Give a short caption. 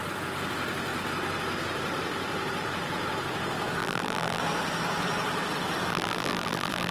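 Ford 7.3L Powerstroke V8 turbo diesel idling steadily.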